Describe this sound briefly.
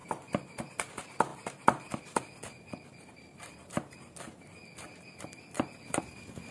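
A large steel knife chopping green chillies on a wooden cutting board.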